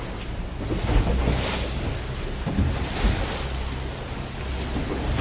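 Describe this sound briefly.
Waves slapping and splashing on choppy open sea, with wind on the microphone and a steady low rumble underneath.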